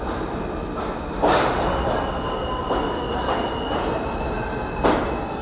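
R160 subway train pulling into a station: a steady rumble of wheels on rail with a high squeal setting in about one and a half seconds in, broken by two sharp clacks, the louder one near the end.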